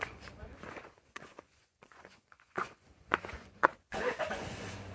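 Footsteps on cobblestone paving, a few uneven steps with sharp clicks. About three and a half seconds in, a steady low hum with a rushing noise sets in and stays louder than the steps.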